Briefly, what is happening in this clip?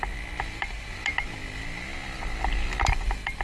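KTM dirt bike ridden slowly over loose, rocky coal waste: irregular sharp clicks and rattles over a low rumble.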